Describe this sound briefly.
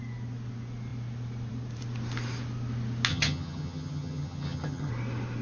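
Steady low electrical hum.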